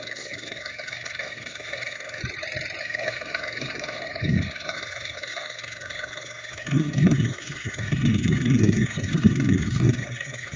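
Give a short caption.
New Holland tractor's diesel engine idling steadily.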